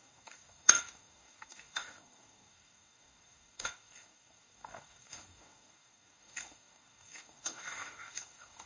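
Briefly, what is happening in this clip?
Close-miked chewing and crunching of mouthfuls of stir-fried chicken organs and rice.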